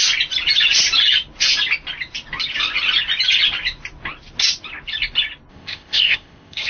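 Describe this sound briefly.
Budgerigar warbling chatter: a rapid, unbroken stream of chirps, squawks and sharp clicks.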